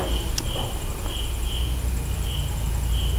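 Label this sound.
light switch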